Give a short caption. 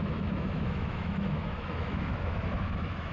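Skid-steer loader's engine running steadily, working nearby.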